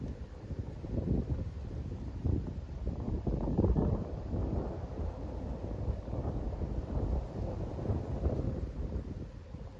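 Wind buffeting the microphone: an uneven low rumble that comes and goes in gusts, strongest about three and a half to four and a half seconds in.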